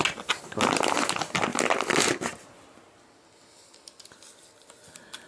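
Clear plastic bag crinkling and rustling as a handlebar switch and its coiled cable are pulled out of it. It stops a little under two and a half seconds in, leaving only a few faint ticks.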